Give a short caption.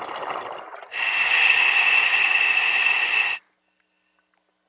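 A diver breathing through a diving regulator.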